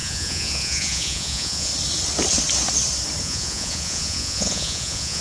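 Tropical forest ambience: a steady high-pitched insect drone, with one brief chirp just after the start and a few faint clicks.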